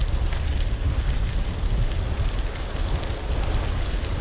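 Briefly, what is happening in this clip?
Wind buffeting the microphone of a moving bicycle, a steady heavy rumble, over the crackle of the Zizzo Forte folding bike's tyres rolling on a loose gravel road. Small stones give a few sharp ticks.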